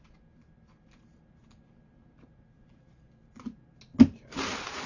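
Trading cards handled by hand: faint ticks of cards being flicked through, then a sharp knock about four seconds in, followed by a rustling of cards sliding against each other.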